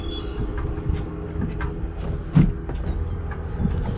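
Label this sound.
palm sander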